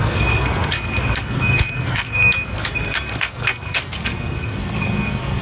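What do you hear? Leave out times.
Steady low rumble of street traffic.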